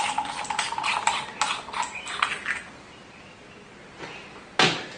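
Small telescope adapter parts and eyepieces clicking and tapping as they are handled and set down: a quick, irregular run of light clicks for about the first three seconds, then a single click near the end.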